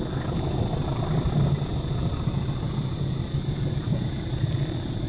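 Diesel locomotive hauling a freight train, a steady low engine rumble, with a steady high-pitched whine over it that cuts off near the end.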